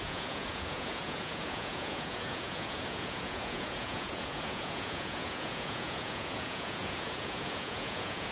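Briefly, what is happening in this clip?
A waterfall's falling water: a steady, even rush of noise.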